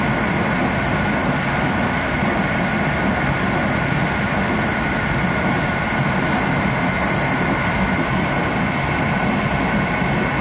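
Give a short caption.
Passenger train running at speed, heard from the rear of its last carriage: a steady rumble and rush of the wheels on the rails, with two steady high tones held above it.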